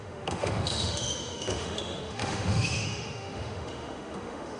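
A basketball bouncing on a gym court floor during a one-on-one, a few sharp bounces, with high squeaks from players' sneakers as they cut and shuffle.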